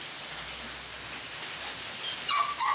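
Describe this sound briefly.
Short, high-pitched animal calls.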